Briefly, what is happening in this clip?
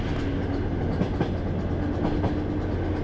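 Suburban electric multiple-unit train running at speed, heard from a carriage window: a steady rumble with a low hum and the clickety-clack of wheels over rail joints.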